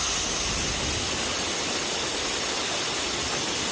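Compressed air rushing out of the partly opened outlet valve of a Vanair 185 underdeck rotary screw compressor, a loud steady hiss, with the PTO-driven compressor and truck engine running underneath.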